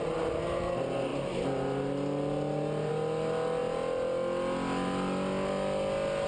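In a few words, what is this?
race car engine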